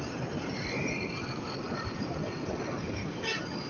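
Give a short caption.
Steady noise of a motorcycle ride through city traffic: wind rushing over the microphone, with the motorcycle's engine and passing vehicles underneath.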